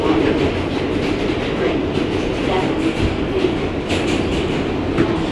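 Inside a moving New York City subway car: the steady rumble of the train running on the track, with scattered clicks from the wheels.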